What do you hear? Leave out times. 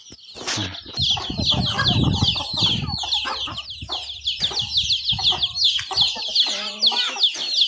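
Free-range chickens clucking.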